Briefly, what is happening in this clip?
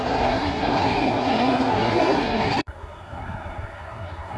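Bangladesh Railway passenger train hauled by a diesel locomotive running along the track, a loud, dense rumble with wheel-on-rail noise.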